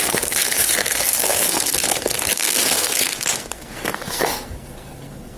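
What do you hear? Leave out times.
Plastic wrapping on a perfume box being torn off and crumpled by hand.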